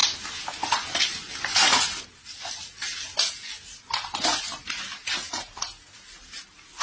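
Close, irregular rustling and scraping as hands pull and tie the laces of a canvas sneaker, a quick series of short scuffs and clicks.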